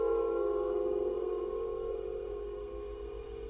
Sound effects > Objects / House appliances
shot-bangchordstring-04
A collection of sounds made banging and scratching a broken violin